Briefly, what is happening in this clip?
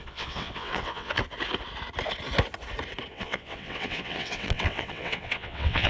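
Cardboard box being handled and pried open by hand: steady scraping and rubbing with many small clicks and sharp taps.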